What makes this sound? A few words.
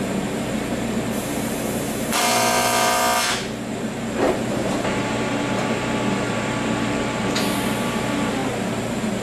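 TIG welder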